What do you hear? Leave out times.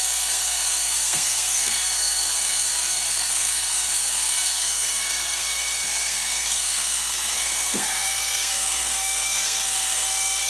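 Corded electric dog-grooming clippers running steadily with an even, high-pitched hum as they are worked through a miniature schnauzer's coat.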